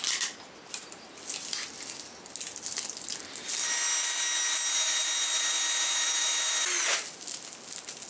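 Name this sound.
cordless drill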